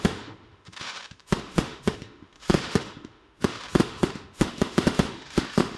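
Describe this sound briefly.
Aerial fireworks bursting in quick succession.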